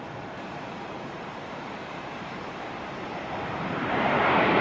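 Jet airliner engines: a steady rushing noise that swells sharply about four seconds in as the aircraft comes close.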